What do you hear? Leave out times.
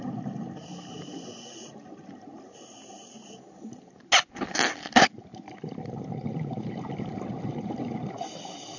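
Scuba diver breathing through a regulator, heard underwater: a short high hiss on each inhale.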